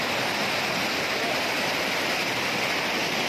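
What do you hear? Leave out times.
Waterfall about 20 m high pouring onto rocks: a steady, even rush of falling water.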